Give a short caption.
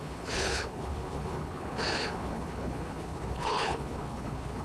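A person breathing hard.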